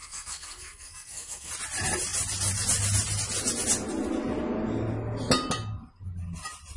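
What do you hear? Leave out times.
Hand rubbing along the barrel of a Canon air rifle: scratchy rubbing strokes in stretches with short pauses, broken by a few sharp knocks.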